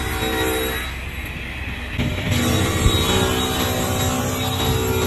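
Sliding table panel saw's circular blade running and cutting a pine pallet board. The sound eases for about a second near the middle, then the cut goes on.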